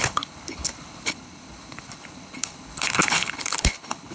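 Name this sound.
card pack wrapper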